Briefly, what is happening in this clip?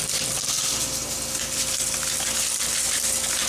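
Dry seasoning rub shaken from a spice shaker onto raw chicken skin, the granules pattering down in a fine, uneven stream of small dry ticks.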